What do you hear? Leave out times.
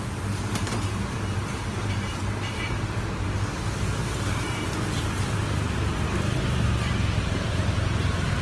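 Steady low rumble and hum of urban street background noise.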